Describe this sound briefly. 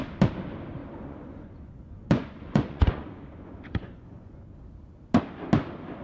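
Aerial firework shells bursting.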